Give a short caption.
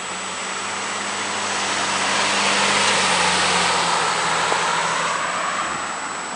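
A road vehicle passes by.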